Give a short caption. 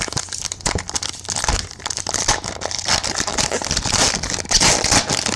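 Foil trading-card pack wrapper being crinkled and torn open by hand.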